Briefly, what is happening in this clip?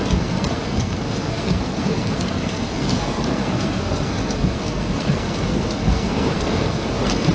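Severe thunderstorm wind and rain: a steady low rumble of wind buffeting the microphone under the hiss of rain.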